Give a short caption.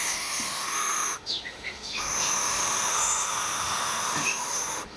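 Barn owl owlets hissing.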